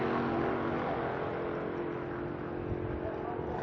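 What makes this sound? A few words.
race car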